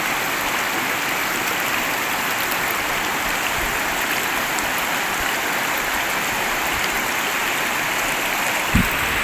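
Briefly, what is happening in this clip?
Steady rush of flowing stream water.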